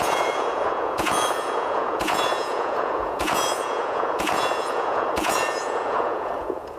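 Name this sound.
rifle and steel target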